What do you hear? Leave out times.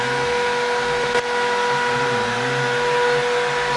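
CNC router engraving: the spindle's steady high whine.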